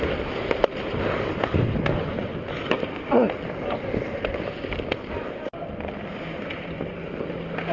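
Ice hockey skates scraping and carving on rink ice during play, with a few sharp clacks of sticks and puck, the sharpest about half a second in.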